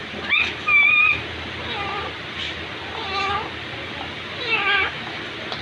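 Pet parakeets (Alexandrine and Indian ringneck) calling: a sharp call just after half a second in, then a held steady note of about half a second, followed by softer, curving calls near the middle and toward the end.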